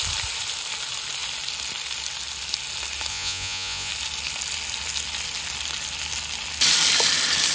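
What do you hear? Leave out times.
Bone-in rib-eye steak sizzling and crackling in hot fat in a frying pan, with a wooden spatula pressing and scraping it against the pan.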